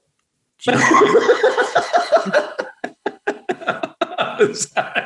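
Men laughing, starting about half a second in as a loud outburst that breaks into quick short bursts and tapers off near the end.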